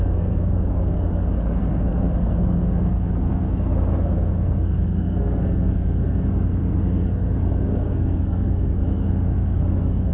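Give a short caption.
Robinson R22 helicopter's piston engine and two-bladed main rotor running steadily while hover-taxiing, heard from the cockpit: a loud, steady low drone.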